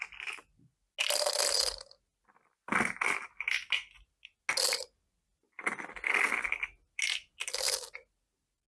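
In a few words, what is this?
plastic beads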